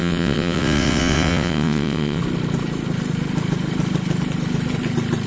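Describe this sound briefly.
Suzuki X4 motorcycle's two-stroke single-cylinder engine running while being ridden, its pitch rising and falling with the throttle.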